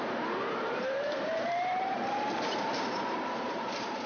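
An emergency vehicle siren rising slowly in pitch over steady street traffic noise.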